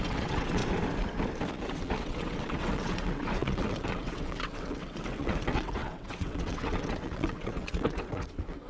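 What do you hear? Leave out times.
Marin Rift Zone 3 mountain bike riding fast down forest singletrack. The tyres roll over dirt, roots and leaf litter with a steady rush, and the bike knocks and rattles irregularly over the bumps.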